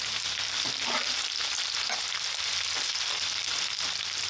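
Pork, beetroot, onion and garlic frying in a cast-iron pan: a steady sizzle with scattered crackles and a few sharp clicks.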